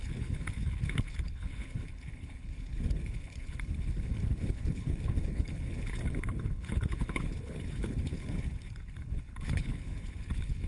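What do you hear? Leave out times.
Mountain bike riding fast down a dirt trail: a steady low rumble of wind on the camera microphone and tyres on dirt, with a few sharp knocks over bumps.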